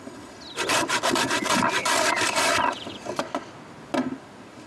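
Fresh horseradish root grated on a metal grater: a quick run of rasping strokes for about two seconds, followed by a few light clicks and a single knock.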